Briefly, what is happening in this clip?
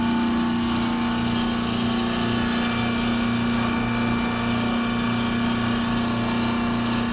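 2003 AirEase Concept 1000 heat pump outdoor unit running through a defrost cycle.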